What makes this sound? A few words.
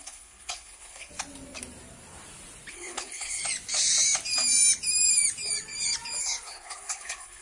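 shrike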